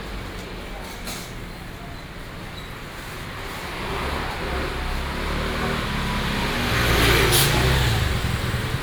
Ln., Sec., Mingzhi Rd., Taishan Dist. - Walking in the alley
alley, Traditional market, Traffic sound
Taishan District, 明志路三段182巷34號